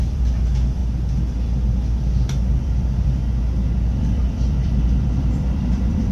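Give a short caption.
Electric multiple-unit train running, heard from the cab end: a steady low rumble that slowly grows louder as the train pulls away from the station and gathers speed. Scattered faint clicks of the wheels over the track come through it.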